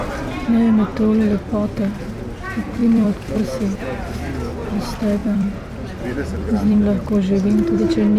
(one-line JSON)
{"title": "cafe cafetino, old town, Ljubljana - street flow, reading poem by Pier Paolo Pasolini", "date": "2015-05-19 17:27:00", "description": "wednesday afternoon, sitting outside, drinking espresso, reading poem Pošast ali Metulj? (Mostru o pavea?) by Pier Paolo Pasolini", "latitude": "46.05", "longitude": "14.51", "altitude": "312", "timezone": "Europe/Ljubljana"}